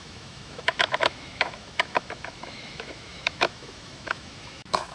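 Sharp, light metallic clicks and taps in irregular clusters as a combination scrench is fitted over and turns the bar nuts on a Poulan chainsaw's side cover during reassembly.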